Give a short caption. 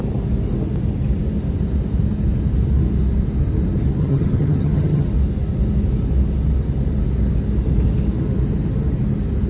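Jet airliner on its takeoff roll heard from a window seat inside the cabin: a steady deep rumble from the engines at takeoff power and the wheels on the runway, with a faint high whine over it.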